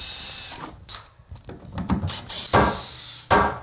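Cordless drill-driver running for under a second, then several separate wooden knocks and taps as a temporary stud wall is taken apart.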